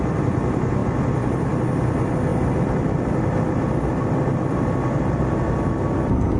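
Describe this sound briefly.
Semi truck running at road speed, heard from inside the cab: a steady engine drone with road noise.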